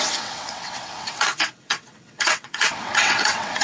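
A few faint, sharp clicks and taps, about half a dozen spread over two seconds, from hands working the velcro battery strap and batteries in a scooter's battery compartment.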